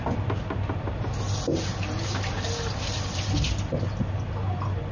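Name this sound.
water tap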